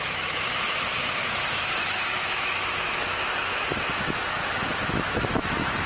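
A vintage car's simple magneto-ignition engine idling steadily under a loud, even hiss. There are a few low thumps about three and a half to five and a half seconds in, and a sharp click near the end.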